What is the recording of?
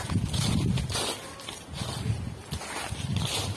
Sound effects > Human sounds and actions
Walking on dry autumn leaves in the garden